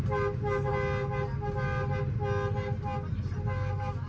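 A vehicle horn tooted in a quick run of about eight short blasts, roughly two a second, over a heavy diesel truck engine running underneath.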